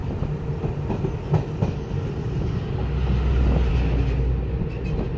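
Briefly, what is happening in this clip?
Train running at speed, heard from aboard: a steady rumble of wheels on rails with irregular clacks as the wheels cross the rail joints.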